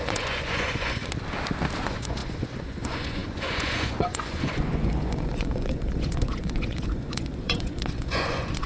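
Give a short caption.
Wood campfire crackling with sharp pops.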